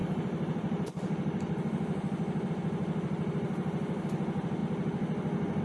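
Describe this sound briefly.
Steady machine drone of a running air compressor, with air hissing through the hose chuck as a scooter tyre is inflated.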